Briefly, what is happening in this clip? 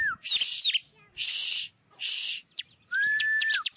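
Bar-winged prinia (ciblek) singing loudly and almost without pause.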